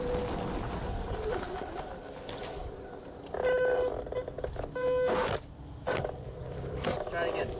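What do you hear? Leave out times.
Onewheel GT-S hub motor whining steadily under load as the board climbs a steep dirt hill, over wind rumble on the low-mounted camera.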